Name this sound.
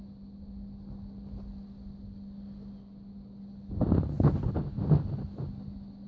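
fabric handling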